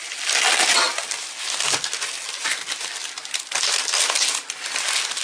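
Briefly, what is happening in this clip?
Plastic bubble wrap crinkling and rustling in irregular bursts as hands unwrap and handle a bubble-wrapped packet.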